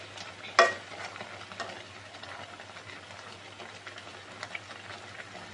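White plastic spoon stirring bottle gourd halwa as it bubbles in milk in a nonstick pan, with soft scraping and small clicks, and one sharp clack against the pan about a second in.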